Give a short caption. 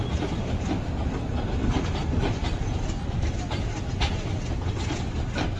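Passenger train rolling slowly along the track: a steady low rumble of the wheels, with irregular clacks as they pass over the rail joints.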